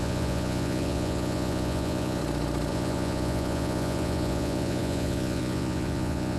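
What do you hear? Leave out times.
1965 Owens generator's engine running steadily on a mix of compressed hydrogen and oxyhydrogen (HHO) gas, holding one even speed.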